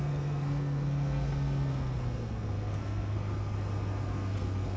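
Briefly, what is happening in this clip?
2011 Mazdaspeed3's turbocharged 2.3-litre four-cylinder running through a CPE downpipe and turboback exhaust, heard from inside the cabin while driving.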